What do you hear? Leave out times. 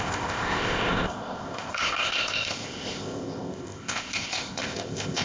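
Small plastic clicks and taps, in clusters.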